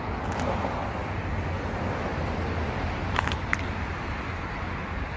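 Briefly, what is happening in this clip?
Outdoor city ambience.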